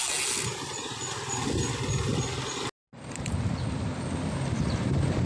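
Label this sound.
wind noise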